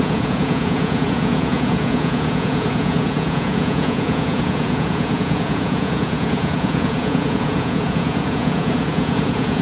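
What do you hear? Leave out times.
Engine-driven mobile rice-milling machine running steadily while hulling rice grain: loud, continuous machine noise of the engine and the milling works, unchanging throughout.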